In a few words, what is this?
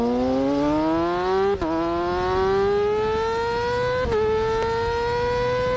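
motorcycle engine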